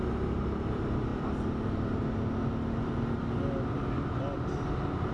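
Turbocharged VR6 engine of a VW Golf 2 droning steadily with tyre and wind noise, heard from inside the cabin while cruising at motorway speed.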